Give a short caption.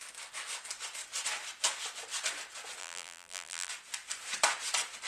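Knife sawing through a slab of foam packing: an irregular run of rasping strokes.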